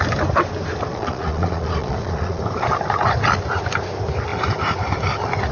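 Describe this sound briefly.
Two bulldogs play-fighting, breathing hard and panting, with a few brief vocal noises.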